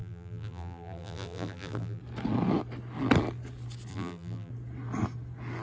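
Packed cornstarch crunching and squeaking as a pressed cornstarch bar is pushed through loose cornstarch powder. The sound comes as a run of short, irregular crunches, loudest about two to three seconds in.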